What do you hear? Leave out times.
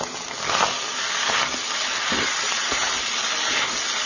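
Fried rice with chicken sizzling in a hot nonstick frying pan, with a spatula scraping and tapping as the rice is stirred and spread out.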